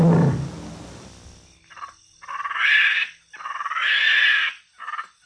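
Animal calls: one loud call falling in pitch at the start, then, after a short gap, several short harsh rasping calls.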